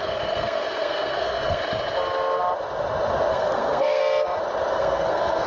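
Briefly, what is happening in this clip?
Radio-controlled model wheel loader and truck during a chain tow: a steady engine-like drone.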